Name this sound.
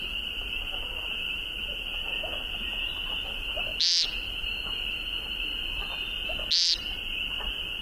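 woodcock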